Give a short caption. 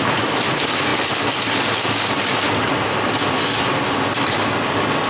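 Aluminum foil crinkling and rustling in irregular crackles as it is folded and pressed by hand, over a steady hiss.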